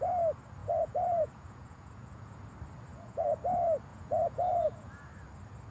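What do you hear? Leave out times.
Spotted dove cooing.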